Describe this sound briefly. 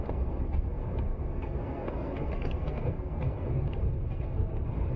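Steady road and engine noise heard from inside a moving car.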